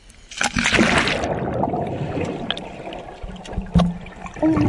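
Splash as the GoPro plunges into pool water about a second in, then muffled underwater gurgling and churning, with a sharp knock near the four-second mark.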